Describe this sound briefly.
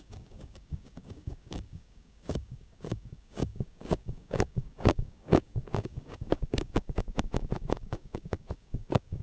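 Makeup sponge patting and pressing on the ears of an SR3D binaural microphone.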